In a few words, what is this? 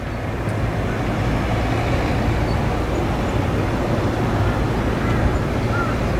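outdoor ambience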